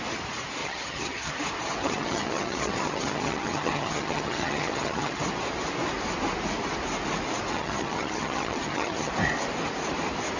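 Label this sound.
wood rasping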